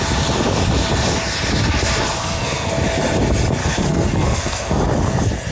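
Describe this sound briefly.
Jet engines of a United Boeing 737-900 on its takeoff roll.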